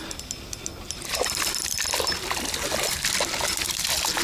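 A hooked fish splashing at the water's surface near the bank as it is reeled in on a spinning rod, in repeated irregular splashes starting about a second in.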